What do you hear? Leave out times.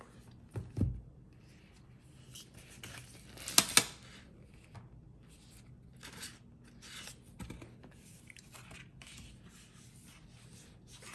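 Paper and cardboard packaging of an Apple Watch Series 7 box being opened by hand.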